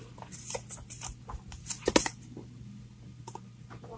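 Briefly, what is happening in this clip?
Baseball cards handled and flipped one by one.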